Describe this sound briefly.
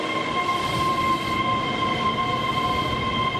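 Keihan 3000 series train passing slowly alongside.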